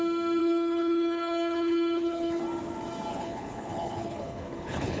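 Berlin U-Bahn type IK train's door-closing warning: one steady buzzing tone lasting about three seconds while the doors shut. A faint falling whine follows, then a short thump near the end.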